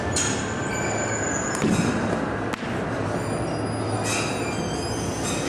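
Batting-cage pitching machine running with a steady mechanical whir and a high thin squeal. A ball knocks about one and a half seconds in, and there is a sharp click about a second later.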